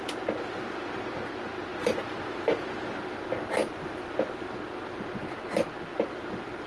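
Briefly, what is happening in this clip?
Small pointed sewing scissors snipping into the seam allowance of stitched cotton fabric, clipping up to the stitching along the curves. About a dozen short, sharp snips come at irregular spacing.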